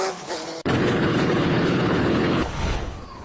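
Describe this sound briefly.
Go-kart engine running hard, recorded by an onboard camera with heavy wind buffeting on the microphone.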